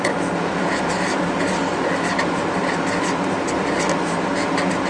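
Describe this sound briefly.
Pen writing in many short, quick scratchy strokes, over a steady faint background hum.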